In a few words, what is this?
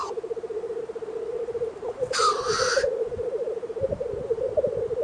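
black grouse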